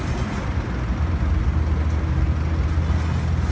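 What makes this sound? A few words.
vehicle engine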